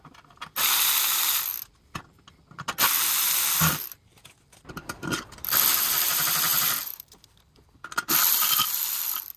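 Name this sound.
ratchet wrench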